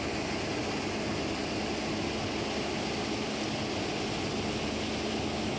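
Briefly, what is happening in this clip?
RESTA mobile crushing and screening line (CH2 jaw crusher, KH3 cone crusher, THH5 horizontal screener) running while it processes stone. The machinery noise is loud and steady, with a constant low hum under it.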